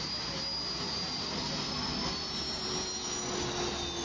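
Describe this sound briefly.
Jet engine of a jet-powered drag boat running at full power as the boat speeds away across the water: a steady rushing roar with a high-pitched whine that sags and climbs again in pitch.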